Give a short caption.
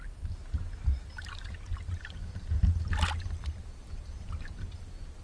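Hands sloshing and splashing through a shallow puddle of muddy water while groping for fish.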